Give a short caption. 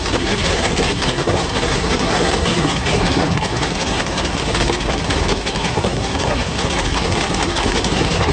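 1960 Cooper T53 Lowline single-seater's engine running at low revs as the car rolls slowly.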